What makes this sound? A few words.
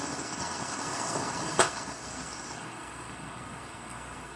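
sword strike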